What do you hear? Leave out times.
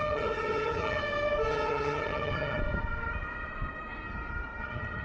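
Two-tone emergency vehicle siren, the German alternating high-low horn, switching between its two pitches under the low rumble of city traffic.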